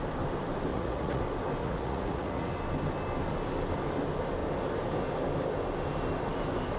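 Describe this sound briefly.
SEPTA Silverliner V electric commuter train running at speed.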